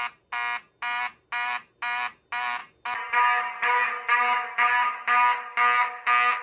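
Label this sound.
fire alarm horn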